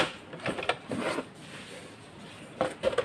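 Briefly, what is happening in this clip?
Hard plastic armrest parts knocking and scraping against a cardboard box and its foam packing as they are handled and lifted out: a scatter of irregular knocks and rustles.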